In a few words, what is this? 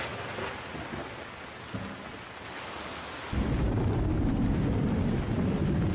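thunderstorm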